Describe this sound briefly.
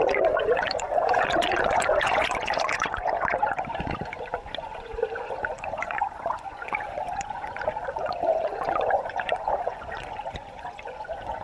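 River water rushing and splashing over a camera at and under the surface, heard muffled through the water.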